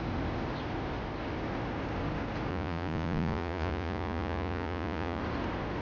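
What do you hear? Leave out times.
Steady hiss-like background noise at an even level, with a few faint clicks.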